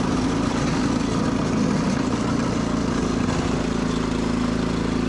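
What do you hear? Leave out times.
Sears Suburban 12 garden tractor's engine running steadily.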